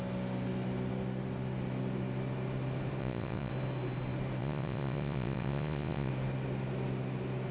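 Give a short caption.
Personal watercraft (jet ski) engine running at a steady cruising throttle, heard close up from the craft.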